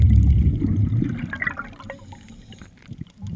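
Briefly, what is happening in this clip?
A diver breathing underwater through a regulator: a hiss on each inhale.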